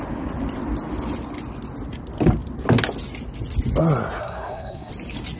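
Handling and rustling noise as a man climbs into a small car, with two sharp thumps about half a second apart, the car door being pulled shut.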